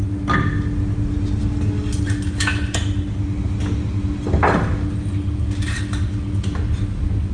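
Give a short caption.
Kindling and firelighters being set into a wood stove's firebox: scattered light clicks and knocks of wood over a steady low hum.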